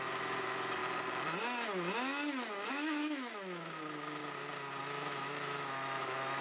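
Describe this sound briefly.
Zenoah two-stroke gas RC boat engine running on the bench while being bench-tuned, well short of full RPM. Its throttle is blipped in short groups several times, the revs rising and dropping straight back each time.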